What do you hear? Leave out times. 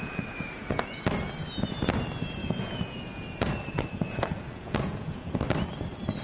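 Aerial fireworks shells bursting one after another, sharp bangs over a rolling low rumble with crackle.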